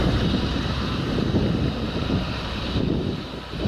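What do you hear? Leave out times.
Fendt 936 Vario tractor's six-cylinder diesel engine running steadily under load as it pulls a nine-furrow plough past, with a steady high whine over the drone. Wind buffets the microphone in gusts.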